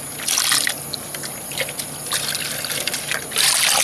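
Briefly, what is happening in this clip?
A clear plastic bait jar dipped and swished in shallow lake water among rocks. Water trickles, sloshes and pours in and out of it in a string of uneven splashes, as the jar is emptied and rinsed.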